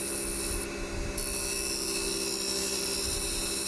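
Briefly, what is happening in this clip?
JET wood lathe running with a steady motor hum while a roughing gouge cuts a spinning wooden handle blank, a continuous hiss of wood being shaved.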